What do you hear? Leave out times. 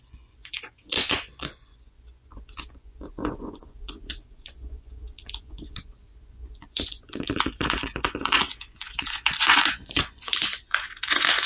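Smartphone battery's clear film pull pouch crinkling and its adhesive crackling as fingers pull and peel the battery up from the frame.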